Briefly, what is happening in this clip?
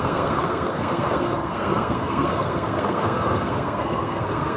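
Sur-Ron X electric dirt bike's motor and drivetrain whining as it accelerates.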